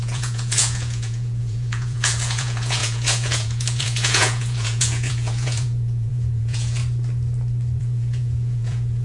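Foil wrapper of a Panini Prizm football card pack being torn open and crinkled by hand, in a cluster of rustling tears mostly between about two and five seconds in. A steady low hum runs underneath.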